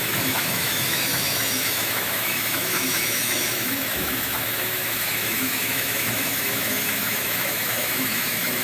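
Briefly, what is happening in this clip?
CNC waterjet cutter cutting through a metal sheet: the high-pressure jet makes a loud, steady hiss.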